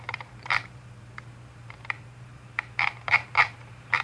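Irregular soft clicks and taps of computer keys being pressed, about a dozen scattered through the pause, over a low steady hum.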